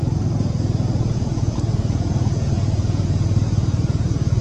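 A small engine running steadily at idle, a low hum with a fast even pulse, under a steady high-pitched drone.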